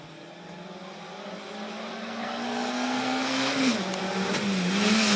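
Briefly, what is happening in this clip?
Peugeot 106 slalom car's engine revved hard, its pitch climbing and dropping over and over as the driver works the throttle and gears through the cone chicanes.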